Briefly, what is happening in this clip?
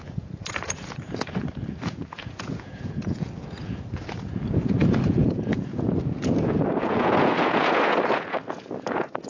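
Footsteps crunching and scuffing on loose rock and scree.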